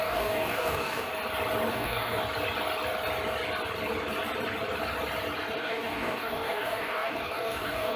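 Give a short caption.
Belt-driven motor–generator rig running: an electric motor turning a manual gearbox that drives two alternators through V-belts. It gives a steady mechanical whir with a rattle and one steady whine.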